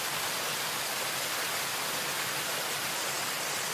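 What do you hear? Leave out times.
Waterfall: a steady rush of falling water, an even hiss with little low rumble, unchanging throughout.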